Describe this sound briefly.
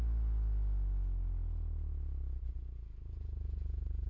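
Audi S1's turbocharged 2.0-litre four-cylinder heard close at the tailpipes while driving.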